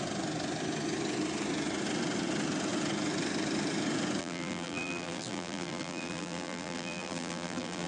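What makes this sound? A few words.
bus cooling fan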